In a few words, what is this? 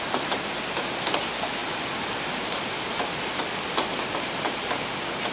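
rain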